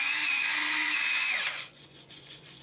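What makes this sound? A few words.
pepper grinder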